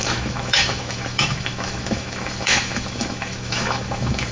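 A utensil clinking a few times against a pan as fried balushahi are turned in hot sugar syrup, over a faint sizzle from the syrup and a low steady hum.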